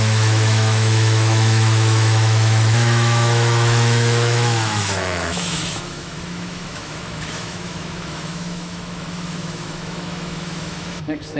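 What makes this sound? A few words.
power tools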